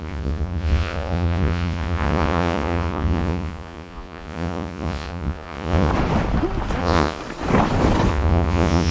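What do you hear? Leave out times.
Wind rushing over the microphone of a camera skiing downhill through powder, with the hiss of skis in the snow.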